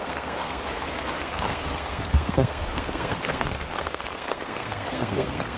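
Steady rain falling on jungle foliage, an even hiss with scattered small pattering clicks.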